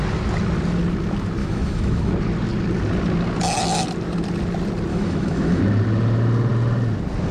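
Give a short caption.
Outboard motor running as the boat holds against a hooked fish, a steady low engine hum under wind and water noise.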